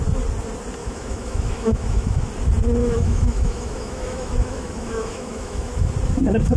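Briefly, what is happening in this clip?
Honeybees buzzing around an open hive box, a steady hum.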